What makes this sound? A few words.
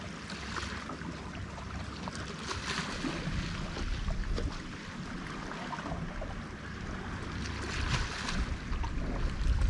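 waves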